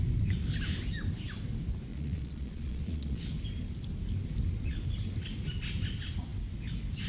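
Electric diamond core drill grinding a hole into soft sandstone: a steady low rumble, with birds chirping on and off.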